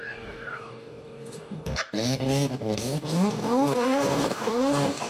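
An engine revving up and down over and over, its pitch rising and falling roughly once a second, starting suddenly about two seconds in; before that, only a faint short falling tone.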